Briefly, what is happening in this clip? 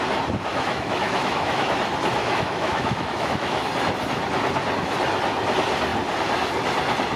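Train running along the track, its wheels clattering steadily over the rail joints.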